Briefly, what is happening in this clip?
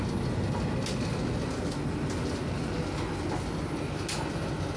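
Electrolux tumble dryer running, its drum turning with a load of clothes: a steady low rumble with a few light sharp clicks.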